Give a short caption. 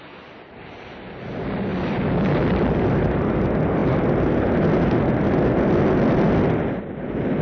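Rocket launch rumble at liftoff.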